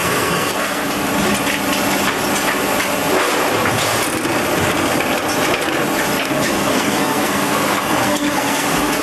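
Machinery on a sheet-metal exhaust-silencer production line running steadily, a dense drone with a faint hum and occasional short metallic knocks.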